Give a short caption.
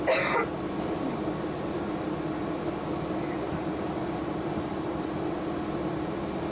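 Inside a New Flyer XD60 articulated bus at a near standstill: a steady engine and air-conditioning drone with a held hum.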